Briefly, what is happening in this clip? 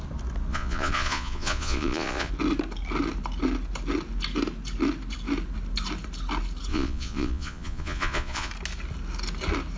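Crushed ice being bitten and crunched between the teeth: dense, crisp, loud crunches.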